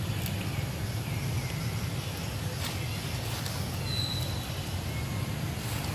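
Outdoor ambience: a steady low rumble with a few faint bird chirps and one short high note near the middle, and a single sharp click about two and a half seconds in.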